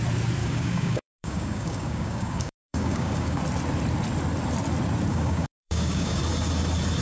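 Steady low outdoor rumble, most likely wind on the microphone or distant traffic, broken three times by brief gaps of total silence where the footage is cut.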